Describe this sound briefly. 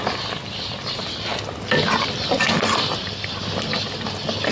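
Curry simmering in an aluminium pot.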